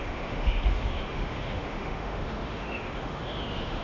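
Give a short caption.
Forest ambience: small birds chirping and calling over a steady background hiss.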